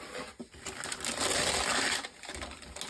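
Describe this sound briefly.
Cardboard shoebox and tissue paper being handled by gloved hands: rustling, scraping and cardboard rubbing in several separate bursts with quiet gaps between them.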